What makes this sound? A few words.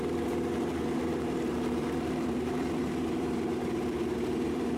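motorcycle engine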